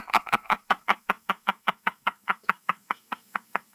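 A man laughing hard: a long string of rhythmic 'ha' pulses, about five a second, that slowly fade toward the end.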